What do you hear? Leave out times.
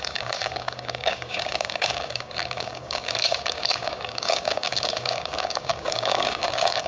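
Clear plastic bag around paper leaflets crinkling and crackling as it is handled and opened.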